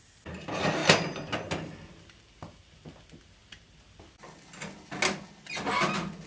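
A knife cutting an onion over a frying pan, with the pieces dropping into the pan: short scrapes and clicks in two clusters, one about half a second in and another near the middle-to-end.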